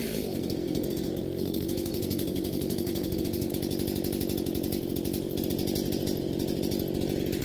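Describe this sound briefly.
STIHL MS 261 C-M two-stroke chainsaw revved over and over with the bar out of the wood. The throttle is squeezed to a steady high-pitched whine and let off again many times in quick succession.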